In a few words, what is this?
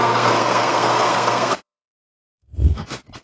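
milling machine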